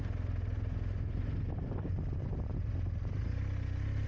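Motorcycle engine running steadily as the bike rolls off at low speed, picked up by a helmet-mounted action camera's built-in microphone.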